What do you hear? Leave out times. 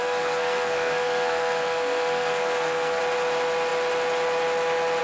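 Engine room of a NOHAB M61 diesel locomotive: its EMD 567 V16 two-stroke diesel engine runs loud and steady while the train is under way, with a constant whine over the engine noise.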